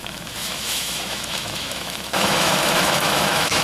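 Black beans simmering in a soy-sauce and sugar glaze in a small saucepan, reducing with a steady crackling bubble that gets suddenly louder about two seconds in. A single sharp knock of the wooden spoon against the pot near the end.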